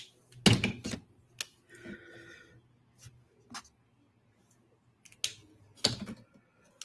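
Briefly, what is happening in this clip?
Art markers being handled: sharp plastic clicks and a few louder knocks.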